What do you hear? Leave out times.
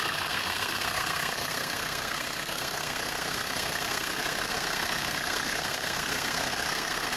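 Toyota 2AD-FTV 2.2-litre four-cylinder turbodiesel running at idle.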